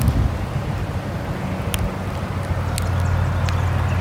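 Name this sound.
motor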